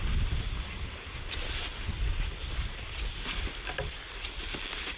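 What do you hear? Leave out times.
Steps crunching through cold, dry snow in an irregular run of crisp crackles.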